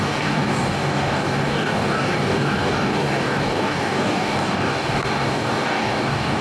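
Steady outdoor background hiss with a few faint short chirps, and a single sharp click a little after four and a half seconds in.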